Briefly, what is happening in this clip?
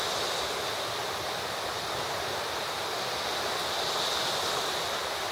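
Steady wash of small waves on a sandy beach, with wind on the microphone and a faint steady high whine above the noise.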